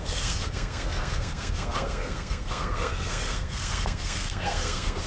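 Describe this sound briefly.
Paper towel rubbing quickly back and forth over an engraved metal plaque, wiping the excess black lacquer-stick fill off its surface.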